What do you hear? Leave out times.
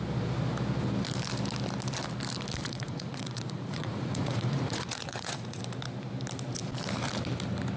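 Thin plastic snack wrapper crinkling and tearing as it is pulled open by hand, in irregular bursts.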